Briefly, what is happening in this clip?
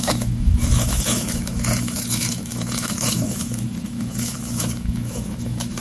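Hands rummaging through an open plastic tackle box: faint, scattered clicks and rustles as lures and plastic packets are moved and crinkled.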